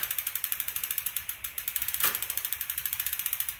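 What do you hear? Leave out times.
Bicycle rear wheel spinning with its freehub ratchet ticking rapidly and the chain running over the cassette and rear derailleur, with several louder clicks along the way.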